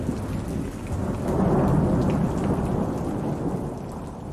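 Thunderstorm: steady rain with a roll of thunder that swells about one and a half seconds in and slowly dies away.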